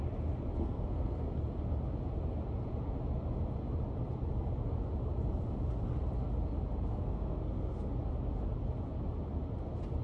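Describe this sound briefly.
Volvo B8L double-decker bus with its Volvo D8K-350 diesel running on the move, heard from on board: a steady low engine and road rumble with a few light rattles and clicks.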